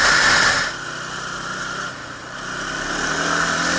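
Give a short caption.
A Honda TRX450R sport quad's single-cylinder four-stroke engine accelerates hard through three upshifts, its pitch climbing and dropping back at each shift. Heavy wind noise rushes over the helmet camera's microphone at speed.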